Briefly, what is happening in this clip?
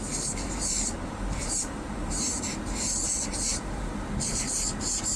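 A pen tip scratching out handwriting in short, irregular strokes, faint and dry, as words are written out letter by letter.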